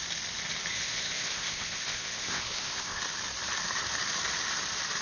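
Small hail and rain falling steadily, an even hiss with no break.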